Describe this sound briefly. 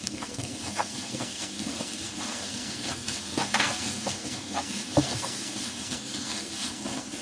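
Spatula stirring semolina halwa in a nonstick pan.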